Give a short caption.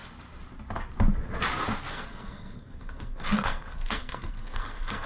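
Upper Deck Ice hockey card packs and cards being handled: foil wrappers tearing and crinkling, with many short sharp clicks as cards and packs are picked up and set down.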